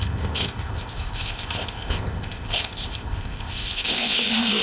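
Caged Russian honey bees, a queen with her attendant workers, buzzing briefly near the end: a steady pitched hum that starts about four seconds in and lasts about a second. Before it, near silence with a few faint clicks.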